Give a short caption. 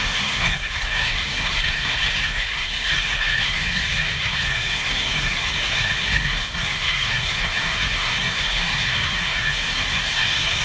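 Gas Gas EC SMR 125 single-cylinder two-stroke engine running at a mostly steady pitch as the bike cruises on the road.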